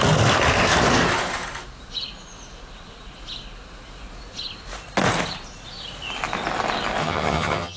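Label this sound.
suitcase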